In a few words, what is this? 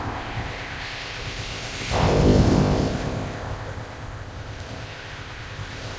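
sea waves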